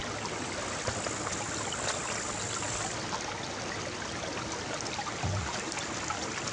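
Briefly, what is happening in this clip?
A small, shallow forest brook running over stones: a steady, even sound of flowing water, with a few faint ticks.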